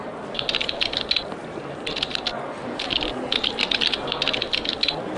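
Typing on a computer keyboard: quick runs of key clicks with short pauses between them, starting about half a second in.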